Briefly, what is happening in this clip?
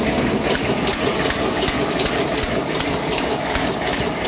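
LSD 700B automatic high-speed paper bag making machine running in production: a steady mechanical clatter of rapid, even clicking over a continuous hum.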